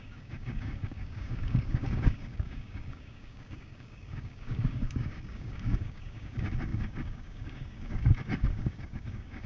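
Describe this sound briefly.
Mountain bike riding a dirt singletrack: wind rushing over the camera microphone.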